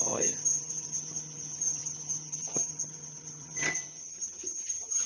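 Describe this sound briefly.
A cricket chirping in a fast, steady pulsing trill, over a low steady electrical hum.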